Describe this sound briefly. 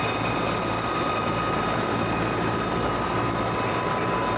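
Mil Mi-17 twin-turbine helicopter running at close range, the steady high whine of its turbine engines over the beat of the main rotor as it lifts off and flies low.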